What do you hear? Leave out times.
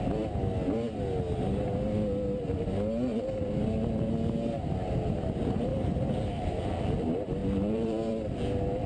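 1989 Honda CR250R's 250cc two-stroke single-cylinder engine racing on a motocross track, its pitch rising and falling continually as the throttle is worked.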